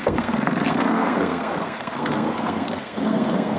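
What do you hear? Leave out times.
Someone getting out of a car and walking outdoors, with wind buffeting the microphone over street noise.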